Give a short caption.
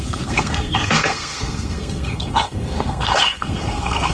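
Dry grass and straw rustling and crackling as they are pulled by hand from a muddy ditch, in scattered short bursts.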